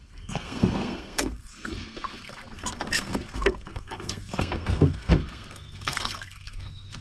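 Irregular knocks, clicks and bumps on an aluminium fishing boat as fishing line is handled over the side, with a couple of heavier low thumps about five seconds in.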